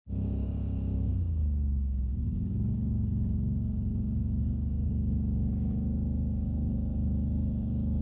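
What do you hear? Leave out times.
Off-road engines.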